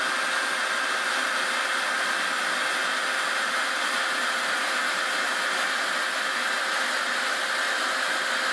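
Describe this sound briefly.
Router spindle running at high speed while its bit cuts pink foam board, together with a shop vac drawing the dust off through a hose at the bit: a loud, steady whine and rush.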